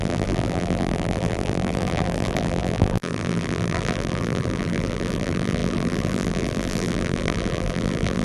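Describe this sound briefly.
A steady, low, rumbling drone of kitchen machinery with a faint hum.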